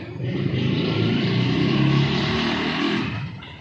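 A motor vehicle's engine running close by, a steady mechanical rush that swells about half a second in and fades away near the end.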